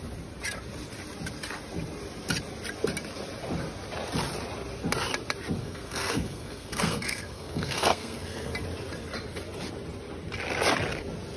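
Steel brick trowel scraping mortar and tapping hollow clay bricks as they are buttered and set: a steady run of short scrapes and clicks. Near the end comes a longer scrape as the trowel scoops mortar from the tub.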